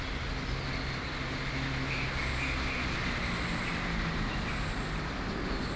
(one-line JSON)
{"title": "Shimen, New Taipei City - Under the highway viaduct", "date": "2012-07-11 06:33:00", "latitude": "25.30", "longitude": "121.58", "altitude": "7", "timezone": "Asia/Taipei"}